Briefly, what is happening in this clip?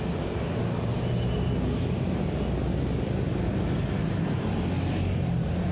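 Busy city-road traffic of motorcycles, scooters and cars passing close by, a continuous engine rumble.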